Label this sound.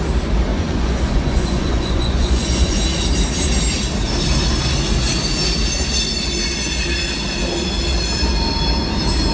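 freight train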